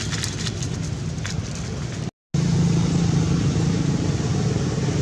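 Steady low motor hum, like an idling engine. A few light crackles in the first second and a half. The sound cuts out briefly about two seconds in, then returns slightly louder.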